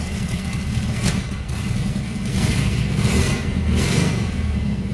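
ZAZ-968M's air-cooled V4 engine running and revved a few times on the accelerator pedal, the revs swelling and dropping back between about one and four and a half seconds in.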